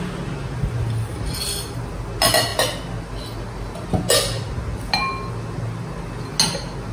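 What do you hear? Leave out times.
Ceramic bowl, saucer lid and spoon clinking against each other and the table as the bowl is covered and set down. There are about six sharp clinks.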